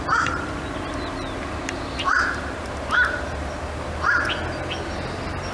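A crow cawing four times: short calls, two close together in the middle.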